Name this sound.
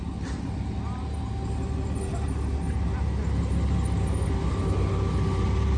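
car engine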